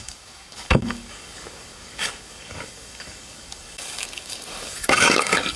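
A heavy flat stone slab thuds down onto packed earth about half a second in. Near the end comes a short burst of stone-on-stone clacking and scraping as slabs are knocked and set against each other.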